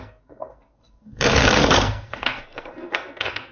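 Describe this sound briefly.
A deck of tarot cards shuffled by hand.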